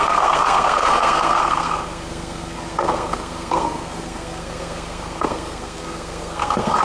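Crowd applauding and cheering, then a short tennis exchange with three sharp racket strikes on the ball in a quiet stadium, and another strike before applause and cheers swell again near the end.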